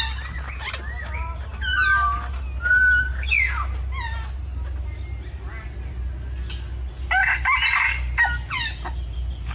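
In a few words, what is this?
rooster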